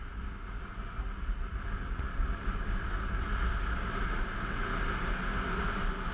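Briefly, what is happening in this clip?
Steady running noise of a moving road vehicle carrying the camera: engine and road noise with wind on the microphone.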